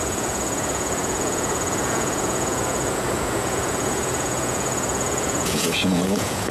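Insect trilling steadily at a high pitch in a fine, fast pulse, breaking off briefly about three seconds in. Near the end come a few short rustling and handling noises.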